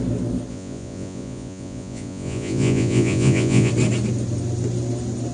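A needle file is drawn by hand back and forth across a small clock mainspring arbor held in a bench vise: a faint scratchy rasping of metal. The strokes come quickest and loudest from about two and a half to three and a half seconds in.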